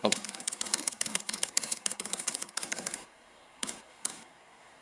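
Computer keys clicking in a quick run for about three seconds, then two single clicks: keys pressed in rapid succession to skip through presentation slides.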